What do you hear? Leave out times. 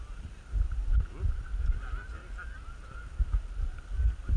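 Wind buffeting the microphone in irregular gusts.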